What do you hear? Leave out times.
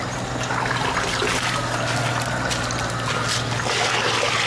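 A shovel scraping and chopping into a heap of dry sand-and-cement mix.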